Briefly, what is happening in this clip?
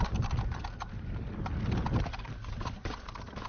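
KingSong S22 electric unicycle riding a dirt trail: wind rumbling on the microphone under a quick, irregular run of clicks and knocks from the wheel and suspension over the bumps.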